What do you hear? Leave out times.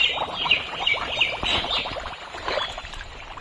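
Thick wet mud squelching and splattering in irregular slaps as a man wades through a drained pond and scoops sludge with a metal basin.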